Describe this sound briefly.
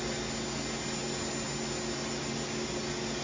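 Citizen K16E VII CNC Swiss-type lathe running, a steady machine hum with several motor tones.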